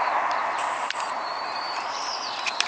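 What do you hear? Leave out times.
Road traffic noise from a passing vehicle, an even hiss that slowly fades away, with faint high bird chirps over it.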